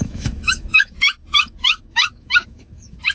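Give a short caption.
An 8-week-old Samoyed puppy yipping.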